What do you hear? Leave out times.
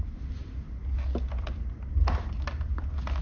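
Handling noise: scattered light clicks and knocks of small metal parts being picked up and set down, over a low rumble.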